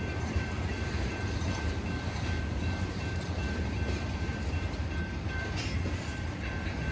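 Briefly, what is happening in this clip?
Freight train of flatcars rolling past close by: a steady rumble of steel wheels on rail with a thin, constant high tone over it, and a few sharp clanks.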